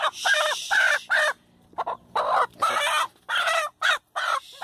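Chicken squawking in alarm, a rapid series of loud, short cries about three a second, as a dog's mouth is on it.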